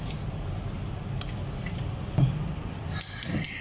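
Silicone spatula scraping thick mango purée out of a blender jar into a steel saucepan: soft scraping with a few light taps, and a small cluster of clicks near the end, over a low steady hum.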